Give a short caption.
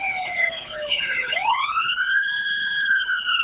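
Emergency-vehicle siren in wail mode: each cycle rises quickly, holds briefly.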